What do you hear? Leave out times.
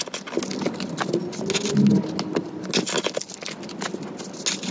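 Thin clear plastic photocard sleeves crinkling and rustling as cards are pulled out and slid into fresh sleeves, with scattered small crackles and clicks.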